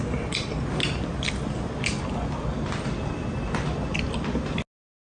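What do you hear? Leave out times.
Close-miked eating of stewed tuna eyes.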